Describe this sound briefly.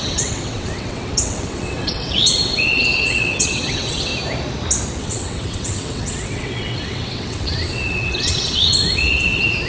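Wild songbirds singing and calling.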